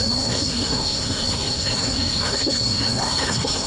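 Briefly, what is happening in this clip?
Insects chirring steadily in several high, unbroken tones.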